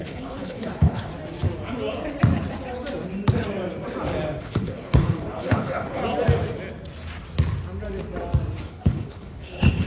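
A basketball bouncing on an outdoor concrete court: irregular dribbles, roughly one or two sharp thuds a second. Players' voices call out underneath.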